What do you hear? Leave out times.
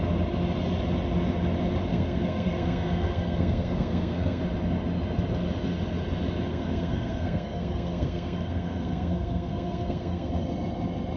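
Kubota DC-105X combine harvester running steadily, its diesel engine and threshing machinery giving a constant low hum with a rattle.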